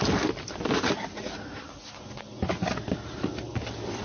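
Cardboard boxes being handled and shifted in an opened shipping case: rustling and scraping with a few sharp knocks, mostly in the first second and again near the end, over a faint low steady hum.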